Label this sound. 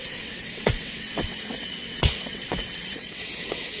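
tool strikes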